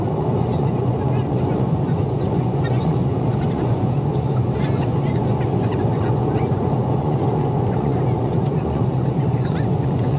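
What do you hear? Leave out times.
Steady roar of jet engines and rushing air inside an airliner cabin, heard at a window seat.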